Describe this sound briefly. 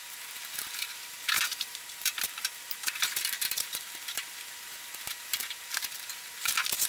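Sped-up clinks, clicks and rattles of sheet-metal cabinet panels and small hardware being handled during assembly of a Central Pneumatic blast cabinet, coming in several louder bursts of clatter, over a faint steady hum.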